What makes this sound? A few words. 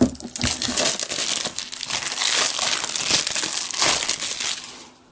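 plastic wrap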